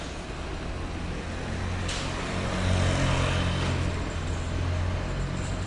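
A motor vehicle passing close by: a low engine hum and road noise swell about one and a half seconds in, peak around the middle and ease off, over a steady urban background.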